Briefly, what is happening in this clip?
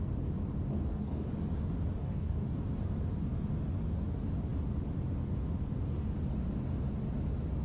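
Steady low rumble of a paint spray booth's ventilation fans running, even and unbroken.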